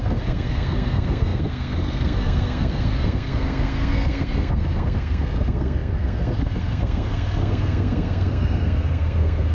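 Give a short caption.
KTM 890 Adventure's parallel-twin engine running under way, with a steady haze of wind and road noise. The engine pitch rises and falls a few times as the throttle changes.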